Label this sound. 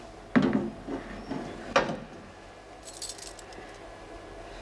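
door knock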